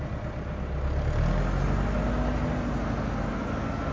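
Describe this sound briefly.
Diesel farm tractor with a front loader running.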